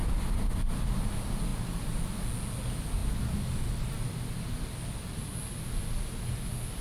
In the square, traffic sound, Far from the woodworking sound